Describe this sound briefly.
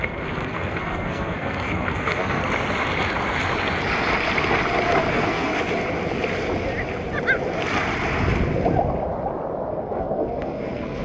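Seawater sloshing and splashing close to a helmet-mounted GoPro's microphone, with wind noise on the microphone.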